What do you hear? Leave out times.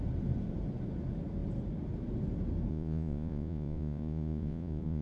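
A car driving at low speed: steady low rumble of engine and road noise.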